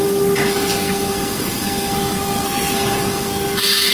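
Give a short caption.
Automatic label-printing unit of a CNC panel router at work.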